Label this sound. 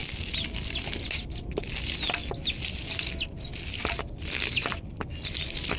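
rooster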